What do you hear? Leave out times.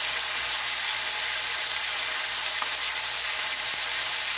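Thin-sliced New York strip loin steaks sizzling steadily in hot oil in a nonstick frying pan, still searing on their first side.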